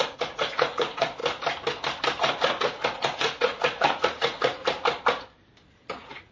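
Eggs and sugar being beaten by hand with a spoon in a plastic mixing bowl: a fast, even rhythm of spoon strokes clacking against the bowl, about five a second. The beating pauses for a moment near the end, then starts again.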